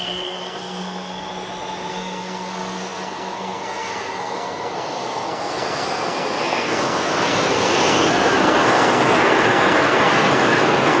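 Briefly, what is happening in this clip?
Boeing 777-300ER's GE90 turbofan spooling up during pushback.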